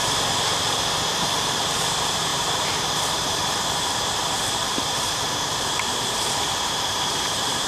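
Steady high-pitched chirring of insects, crickets or cicadas, over a continuous background hiss, with a single sharp click about six seconds in.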